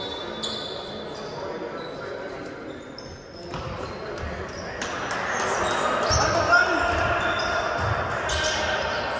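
A basketball bouncing on an indoor court during a game, with players' and spectators' voices echoing in a large hall. The activity gets louder about halfway through.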